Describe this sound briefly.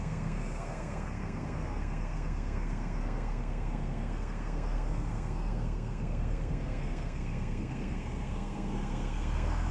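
City street traffic.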